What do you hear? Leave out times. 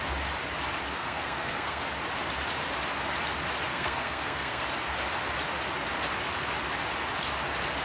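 Steady rain falling: a dense, even hiss with faint scattered drop ticks, gradually getting a little louder.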